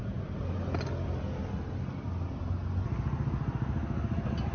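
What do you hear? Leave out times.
Steady road traffic rumble.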